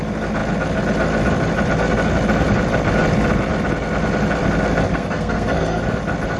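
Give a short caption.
Steady mechanical hum like a motor running evenly, with a rushing wash over it.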